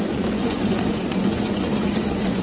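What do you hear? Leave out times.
Rain falling on a car's windscreen and body, heard from inside the car: a steady wash of rain with scattered small ticks of single drops, over a steady low hum.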